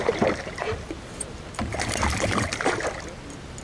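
A small hooked northern pike thrashing and splashing at the water's surface beside a kayak as it is reeled in, in two bouts of splashing, the second about two seconds in.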